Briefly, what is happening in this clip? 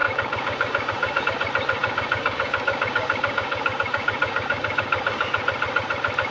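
Two-wheel hand tractor's single-cylinder diesel engine running steadily with an even, rapid putter.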